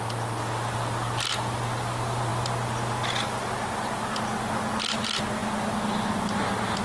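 A faint, steady low drone of distant diesel locomotives working, not yet in sight, which grows a little from about halfway through. Three short, sharp clicks stand out, one about a second in and two close together about four and a half seconds in.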